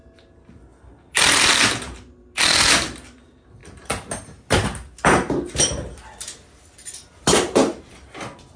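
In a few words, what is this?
impact wrench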